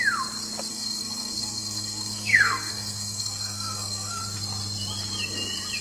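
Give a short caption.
Tropical rainforest ambience.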